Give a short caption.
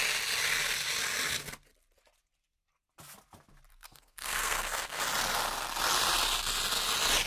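Velcro (hook-and-loop) strips being ripped apart, a series of crisp tearing rips.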